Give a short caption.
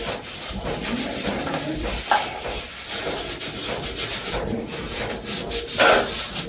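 A makeup-remover wipe rubbing over a face, soft and quiet, with a few short knocks.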